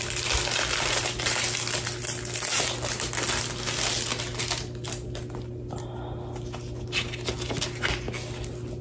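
Packaging of a diamond painting kit crinkling as it is opened by hand: dense crinkling through the first half, then a quieter stretch with a few scattered crinkles.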